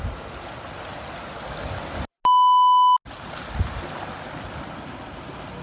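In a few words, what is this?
sea waves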